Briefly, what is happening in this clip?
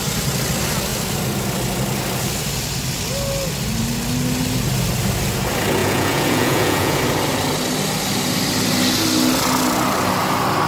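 Automatic car wash heard from inside the car: a steady low rumble with water spray hissing and drumming on the windshield and body.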